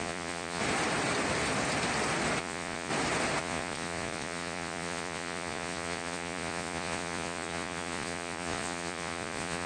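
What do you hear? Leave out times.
Steady rain falling with no wind onto wet gravel ground and puddles, an even hiss that holds at the same level throughout.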